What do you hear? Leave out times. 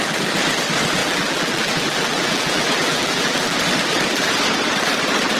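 Many machine guns firing at once, a loud, continuous, overlapping rattle of automatic bursts.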